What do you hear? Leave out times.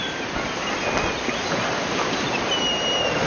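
Steady rush of ocean surf, with a few faint, short high chirps over it.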